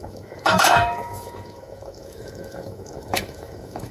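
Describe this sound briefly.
Cow's-feet stew (kocha) bubbling quietly in a large metal pot.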